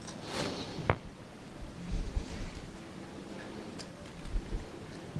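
Small hand-tool and screw sounds at the aluminum oil-seal ring of an Agri-Inject Series G pump: a brief scrape, then a sharp click about a second in, the loudest, followed by a few light ticks as the small retaining screws are worked.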